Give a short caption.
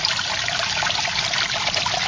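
Water spilling through a miniature dam's paddle-wheel turbines and splashing into a shallow pool: a steady trickling, splashing flow.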